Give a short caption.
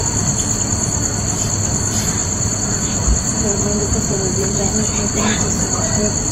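Crickets chirring in a steady, unbroken high-pitched trill, with a few faint clicks here and there.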